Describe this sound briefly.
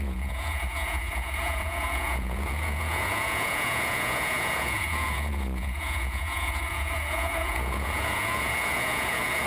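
Racing lawn tractor engine running hard at close range.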